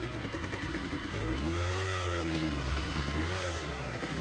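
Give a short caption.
Japanese enduro motorcycle's engine revving up and down over and over as it is ridden along a rough forest trail, steadier in a few stretches, with chassis clatter underneath.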